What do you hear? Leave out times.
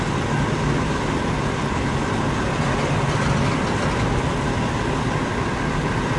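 Loaded double-stack container well cars of a BNSF intermodal freight train rolling past: a steady noise of steel wheels on rails with a faint, steady high squeal.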